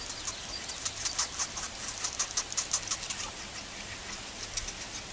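Northern Flicker nestling begging at the nest hole while being fed: a rapid string of faint, scratchy high ticks from about half a second in until nearly three and a half seconds in, then fading out.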